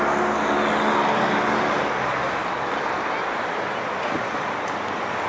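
Steady street traffic noise. A passing vehicle's engine hum stands out for about the first two seconds, then fades.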